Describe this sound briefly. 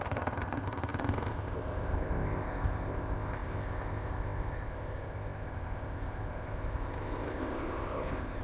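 Kawasaki KLR 650's single-cylinder engine running steadily as the bike cruises along a dirt road.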